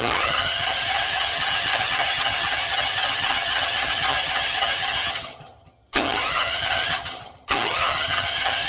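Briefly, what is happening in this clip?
Stanley petrol generator being cranked on its electric starter in about six separate attempts, each spinning up with a rising whine and a rapid pulsing, with short pauses between them. The engine turns over but does not catch and run.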